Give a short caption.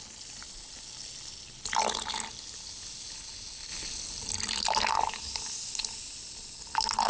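Sparkling water poured from a bottle into a glass mug of ice: a few short splashes.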